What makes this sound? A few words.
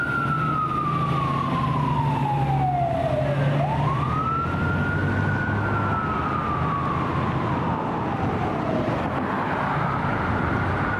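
fire engine siren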